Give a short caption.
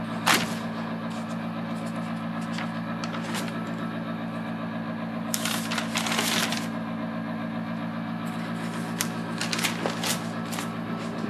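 Steady low hum made of several even tones, with scattered clicks and rustles on top.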